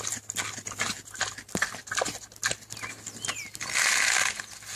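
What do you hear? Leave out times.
A pig chewing iceberg lettuce, smacking its lips and crunching the leaves in a quick, irregular run of clicks.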